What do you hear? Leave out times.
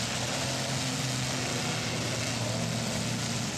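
Several demolition derby cars' engines running and revving over one another as the cars push and ram in the pit, the pitch rising and falling.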